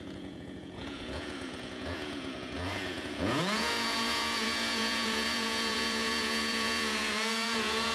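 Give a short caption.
Two-stroke chainsaw cutting at the base of a spruce trunk.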